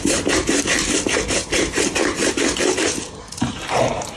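Pepper mill being twisted over a bowl of raw chicken breasts, grinding black pepper in a quick, even run of rasping strokes. It stops about three seconds in, leaving a few scattered scrapes.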